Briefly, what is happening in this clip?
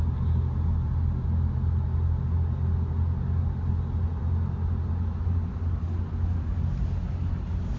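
Pickup truck cab noise while driving with a travel trailer in tow.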